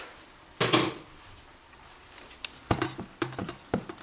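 Two short knocks near the start, then from about three seconds in a wire whisk clicking rapidly and unevenly against a stainless steel mixing bowl as it beats cake batter.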